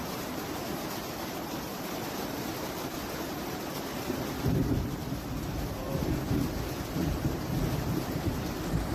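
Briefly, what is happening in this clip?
Heavy rain pouring down on paved ground, a steady loud hiss.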